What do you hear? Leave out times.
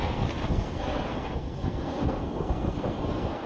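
Wind rushing over the microphone of a board-mounted action camera, with the snowboard's base and edges scraping over packed snow.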